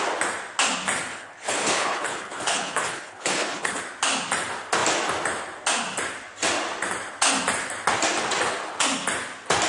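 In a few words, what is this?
table tennis ball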